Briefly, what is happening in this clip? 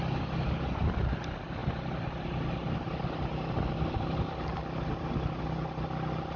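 Motorcycle engine running steadily at riding speed, under wind and road noise.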